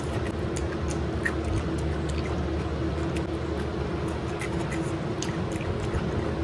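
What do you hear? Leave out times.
Close-up eating sounds: a person chewing rice and crunchy cucumber eaten by hand, with many small wet clicks and mouth smacks, over a steady background hum.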